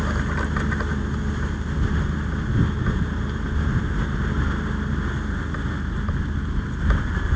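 Steady low engine drone of a fire engine running its pump to supply the hose lines, with a single short knock about six and a half seconds in.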